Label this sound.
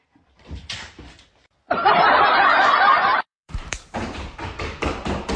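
goat hooves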